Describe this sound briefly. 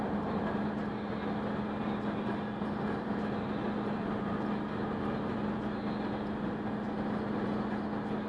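Steady road and engine noise inside a car cruising on a highway: constant tyre roar under a low, even drone.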